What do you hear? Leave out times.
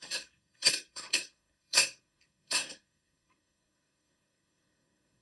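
A metal fork clinking and rattling against a plate as a cat's paw bats at it.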